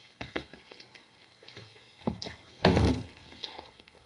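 Eating sounds at a table: chewing with small clicks and knocks, and one louder thump just under three seconds in.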